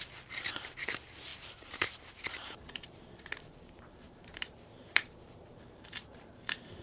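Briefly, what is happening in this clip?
Victorinox Huntsman Swiss Army knife blade carving inside a hole bored into a small log to widen it: irregular quick scrapes and clicks as the blade cuts and tears out wood fibres.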